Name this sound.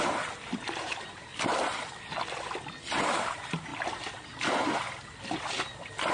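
bucket splashing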